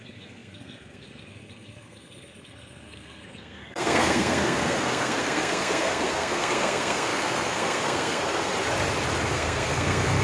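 Turbulent Brahmaputra floodwater rushing over a road. It starts abruptly about three and a half seconds in, after a faint hiss, then runs as a loud, steady rush, with a low rumble for a couple of seconds near the end.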